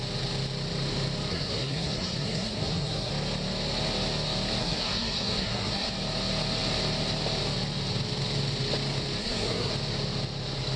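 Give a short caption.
Side-by-side UTV's engine running steadily while the vehicle drives along a dirt trail, heard from the driver's seat.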